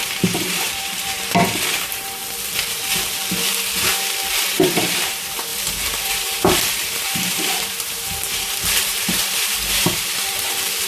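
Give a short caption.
Fried rice sizzling in a nonstick frying pan as it is stirred and turned with a wooden spatula, with scattered knocks of the spatula against the pan.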